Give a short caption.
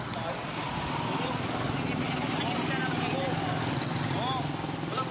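Street noise.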